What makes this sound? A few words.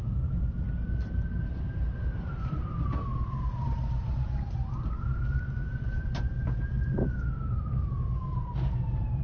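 diesel engine, siren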